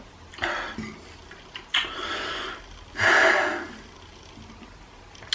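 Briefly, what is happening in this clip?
A man gasping and breathing hard, out of breath after chugging a glass of Pepsi mixed with milk: a few heavy breaths.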